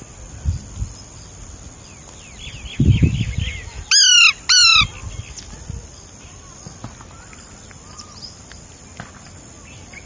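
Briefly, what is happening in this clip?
Alexandrine parakeets giving loud, harsh, downward-sliding screeches.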